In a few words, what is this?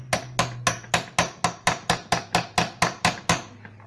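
wrench tapping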